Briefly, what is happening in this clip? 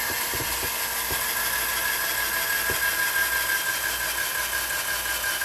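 Cordless drill running steadily as it bores a hole through a plastic trim panel, a continuous motor whine with a few clicks. The battery is weak enough that the drill seems about to die.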